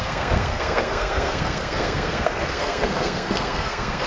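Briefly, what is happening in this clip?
Wind buffeting the microphone: a steady rushing noise with an uneven, gusty low rumble.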